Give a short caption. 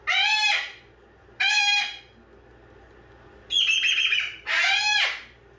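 White cockatoo calling over and over.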